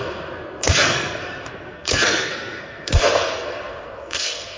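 Black-powder percussion-cap muskets going off one at a time in a ragged volley, four shots about a second apart. Each shot is a sharp crack followed by a fading echo, and the last is weaker.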